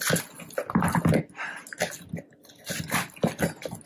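Crispy fried chicken pieces being tossed in a sticky sweet soy garlic sauce with a plastic spoon in a bowl: irregular crunchy, wet squelches and scrapes, several a second.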